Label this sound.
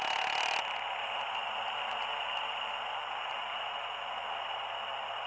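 wind noise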